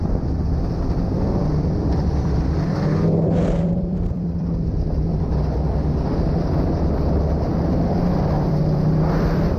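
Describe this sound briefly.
Racing snowmobile engine running steadily under throttle, with wind buffeting the helmet-mounted camera's microphone.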